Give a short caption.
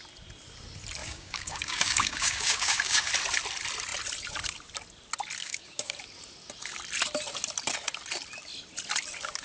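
Hands churning wet mud and muddy water in a shallow hole: repeated sloshing, splashing and squelching with trickling water.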